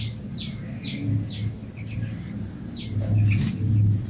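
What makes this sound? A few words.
bulbul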